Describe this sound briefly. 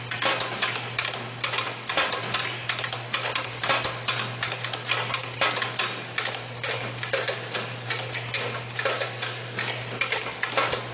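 Automated parts-feeding and handling machine running: a dense, rapid clatter of parts and actuators with a steady low hum underneath.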